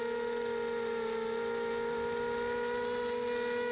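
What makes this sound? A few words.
drone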